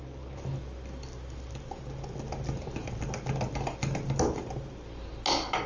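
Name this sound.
kitchen utensils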